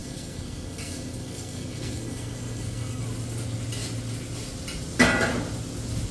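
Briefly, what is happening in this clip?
Pork bacon frying in a pan while the strips are turned with a fork.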